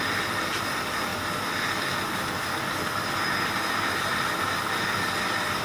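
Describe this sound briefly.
Metal lathe running with a high-speed steel tool taking a slow, hand-fed taper cut across the face of a model locomotive driving wheel: a steady cutting noise with a faint high whine over it.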